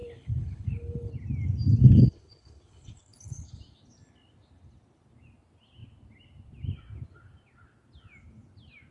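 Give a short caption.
Songbirds chirping and singing, with low cooing notes repeated in short series.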